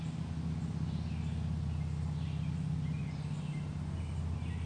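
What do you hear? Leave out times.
Golf club striking a teed golf ball on a tee shot.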